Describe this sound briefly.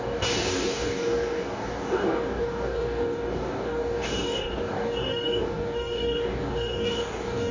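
M7 railcar toilet flushing: water rinsing down the stainless-steel bowl.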